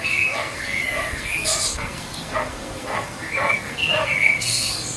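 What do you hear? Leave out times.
Birds chirping in many short, rising and falling calls, with a dog barking repeatedly, over a steady low background noise.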